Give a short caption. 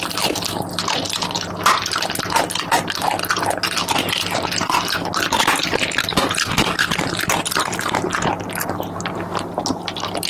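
Shiba Inu chewing a chicken foot: a continuous run of crunches and clicks as its teeth work through the bone and cartilage.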